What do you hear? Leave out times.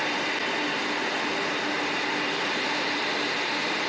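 Multi-spindle CNC wood mortising machine running, a steady mechanical din with a constant hum and a higher whine, set in the noise of a busy exhibition hall.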